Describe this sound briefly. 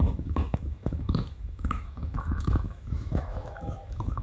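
French Bulldog gnawing and chewing a bone.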